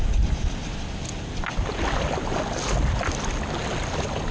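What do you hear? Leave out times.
Shallow river water lapping and splashing close to the microphone.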